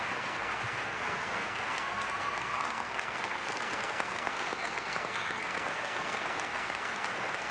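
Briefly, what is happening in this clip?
Theatre audience applauding steadily, a dense even clapping from a large crowd.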